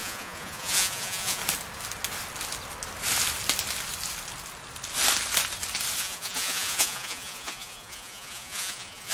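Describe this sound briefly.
Footsteps in dry leaves and twigs: uneven rustling, crackling steps.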